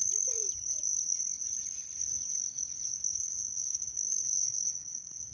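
A steady, high-pitched insect chorus that runs on without a break, with small faint chirps and clicks over it and a low wind rumble on the microphone.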